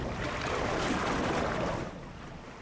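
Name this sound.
water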